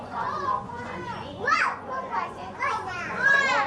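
Children's voices, with two loud, high-pitched excited calls, one about halfway through and a longer one near the end, over a spoken announcement.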